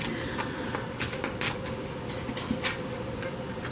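Tarot cards being handled: a card drawn from the deck and laid onto the spread, heard as a handful of faint, short clicks and card-on-card slides.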